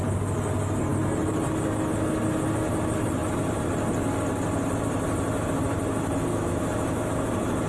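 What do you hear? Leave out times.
AutoGyro Calidus gyroplane's engine and pusher propeller running steadily, heard from inside the enclosed cockpit during a vertical descent.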